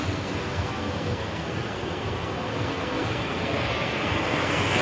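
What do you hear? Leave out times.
Street traffic: vehicle engines and tyres in a steady rumble.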